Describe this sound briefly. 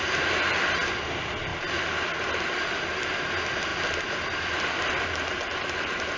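Steady wind rush buffeting a moving camera's microphone, with tyre rolling noise on asphalt underneath, during a fast downhill road descent.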